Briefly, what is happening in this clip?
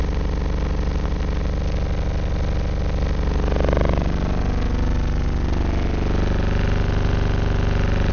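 Steady engine drone with a low hum.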